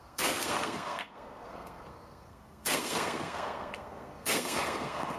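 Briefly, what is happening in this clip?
Norinco SKS semi-automatic rifle in 7.62×39 fired shot after shot, each report trailing off in a long echo.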